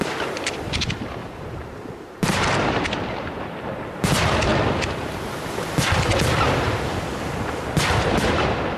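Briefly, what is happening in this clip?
Aerial firework shells bursting in a rapid, continuous barrage of bangs and crackle.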